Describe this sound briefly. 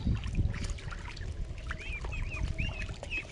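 Ducklings peeping.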